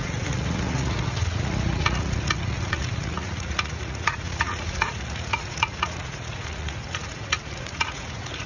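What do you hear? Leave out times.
Coconut cakes sizzling in a dimpled cast-iron pan, with a metal spoon clicking and scraping against the pan cups as the cooked cakes are scooped out.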